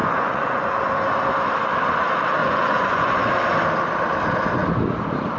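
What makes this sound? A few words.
bus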